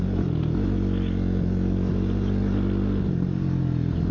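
Honda Grom's single-cylinder four-stroke engine running steadily while the motorcycle is ridden, heard close up from the handlebars. The engine note steps slightly about three seconds in.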